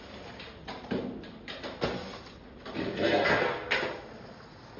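Metal cooking utensils knocking and clattering a few times, with a louder stretch of scraping or clattering for about a second near the end.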